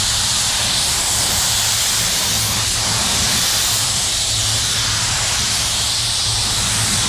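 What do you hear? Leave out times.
Walcom Carbonio Evo gravity-feed spray gun with a 1.2 tip, fed at 30 psi, hissing steadily as it sprays a coat of paint in passes, the hiss swelling and easing slightly as it goes. A steady low hum sits underneath.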